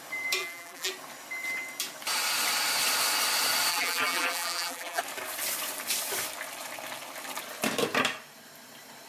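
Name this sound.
kitchen cooking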